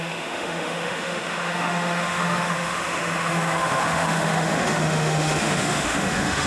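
Model Pennsylvania PA1 diesel locomotive running along the track: a steady electric-motor hum with rolling noise from the wheels. It grows louder past the middle as the locomotive comes close, then eases slightly.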